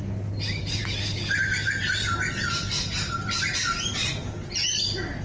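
Wild birds calling outdoors: runs of short, repeated chirps and calls, with a few quick falling notes about four and a half seconds in.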